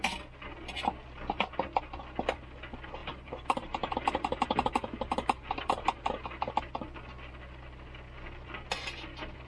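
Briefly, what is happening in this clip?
Steady low hum of an idling truck engine.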